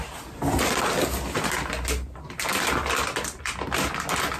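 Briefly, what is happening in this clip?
Plastic packaging bags crinkling and rustling as they are handled and rummaged through inside a cardboard box, in irregular crackly bursts.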